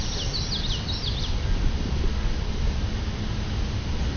The bloops you hear at the beginning of this recording are little fish in the pond, coming up to nibble my finger I dipped in the water!